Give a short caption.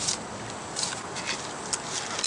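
Plastic mailer bag rustling and crinkling as it is handled.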